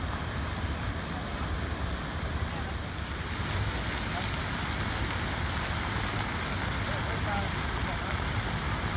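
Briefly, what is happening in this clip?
Fountain water jets spraying in a steady hiss over a low rumble, with people talking.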